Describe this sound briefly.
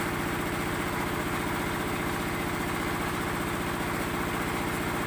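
Small engine running steadily at one even speed, powering a concrete block-making machine.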